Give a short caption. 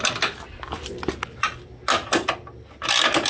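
Hand ratchet and socket clicking in repeated short bursts, each a quick run of clicks, as bolts at the front of a BMW E46 engine are loosened.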